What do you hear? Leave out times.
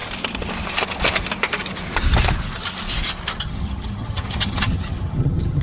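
Small metal clicks and clinks of a folding steel camp stove being taken from its fabric pouch and slotted together, with rustling of the pouch and grass.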